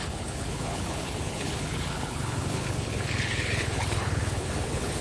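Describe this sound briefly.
An engine running steadily, a constant low rumble with a hiss over it.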